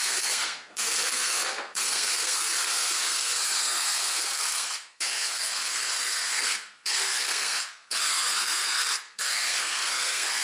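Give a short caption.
Electric sander with a red pad sanding pine pallet wood and carved door trim, its motor giving a steady high-pitched whine.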